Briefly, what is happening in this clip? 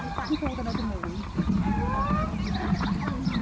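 Several people's voices calling and chattering at a distance, overlapping, with no clear words, over a steady low rumble.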